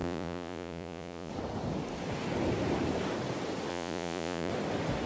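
Ocean surf and wind ambience: a steady rushing noise that swells and eases slowly.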